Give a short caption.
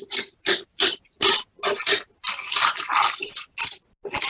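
Metal tongs clicking and clacking against a stainless stockpot and the boiled crab legs and shrimp inside as the seafood is turned: a quick, irregular run of light clicks and rattling shells.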